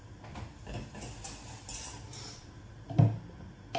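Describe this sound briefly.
Metal kitchen utensils clinking and clattering: a small wire whisk being fetched and knocked against a steel saucepan.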